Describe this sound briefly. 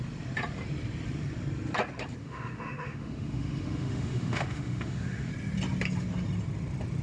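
Mini excavator at work: its diesel engine running, its pitch rising and falling with the load.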